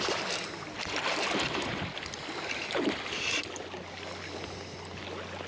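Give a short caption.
Water splashing and sloshing with a few sharp knocks, as a hooked salmon is played in.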